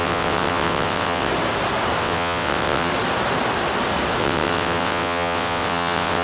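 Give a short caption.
Steady, even background noise with nothing standing out: room tone in a large hall.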